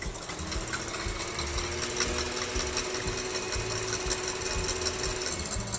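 KitchenAid Classic stand mixer running steadily with its wire whisk beating egg whites in a stainless-steel bowl: a motor whine under the fast whirr of the whisk, whipping the whites to stiff peaks.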